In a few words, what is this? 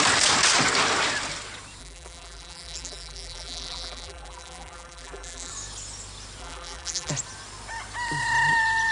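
chicken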